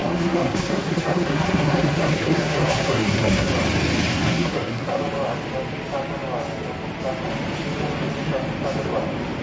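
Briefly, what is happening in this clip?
Long-distance passenger train, a diesel locomotive hauling stainless-steel coaches, pulling slowly into the platform.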